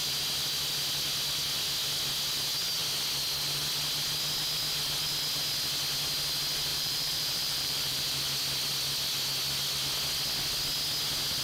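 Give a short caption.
A drone's electric motors and propellers whine steadily in flight, a loud high whine over a low hum.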